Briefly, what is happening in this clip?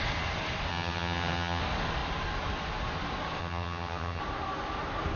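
Riding noise from a Lectric XP electric bike on a city street.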